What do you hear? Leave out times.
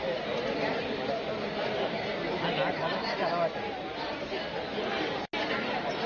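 Seated audience chattering, a babble of many overlapping voices with no one voice standing out.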